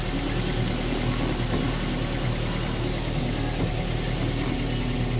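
Daihatsu Gran Max pickup's 1.3-litre four-cylinder engine idling steadily, heard from the cab with the engine bay open beneath the seat. The owner describes its sound as smooth, with no rough noises.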